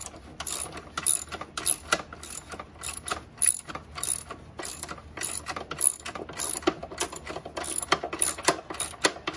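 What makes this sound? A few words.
ratchet wrench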